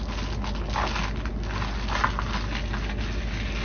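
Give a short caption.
Reflectix foil-faced bubble insulation crinkling and rustling as it is pressed and worked into a window track by hand.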